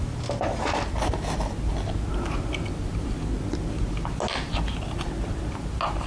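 Scattered small clicks, rustles and light knocks as hands handle an electric unicycle's control board and its wiring, with one sharper clack about four and a half seconds in.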